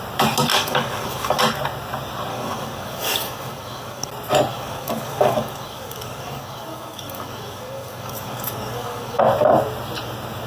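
Scattered small clicks and taps of a spatula and a pot of homemade paste being handled and mixed, with two louder knocks close together about nine and a half seconds in.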